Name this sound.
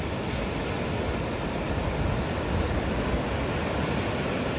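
ocean waves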